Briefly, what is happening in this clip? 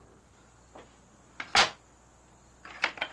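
A few light knocks and clicks of a steel carving gouge handled against the wooden board.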